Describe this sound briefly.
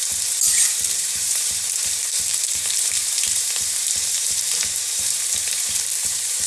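Batter-coated chicken pakkavada deep-frying in hot oil in an iron kadai: a steady crackling sizzle, with a few light clicks of a spoon and slotted spatula against the pan.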